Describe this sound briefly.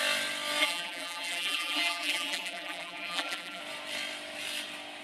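Homemade forage shredder (chopper) built from used parts, running with a steady motor tone. Repeated surges of chopping and rattling come as bunches of leafy stems are fed into its hopper.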